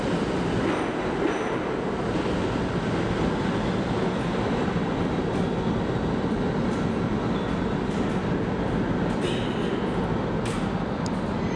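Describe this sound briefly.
New York City subway trains running through an underground station: a steady rumble of wheels and motors on the track.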